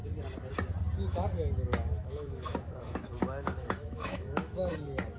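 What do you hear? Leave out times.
Large knife cutting through a white pomfret and striking a wooden chopping block, a run of sharp, irregular taps and knocks over a steady low hum.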